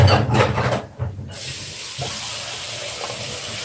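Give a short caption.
A man drinking from a mug.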